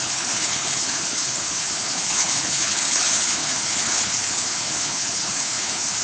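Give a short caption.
Super cyclone wind and very heavy rain, a dense, unbroken rushing noise as the gusts lash the trees and rain pours down.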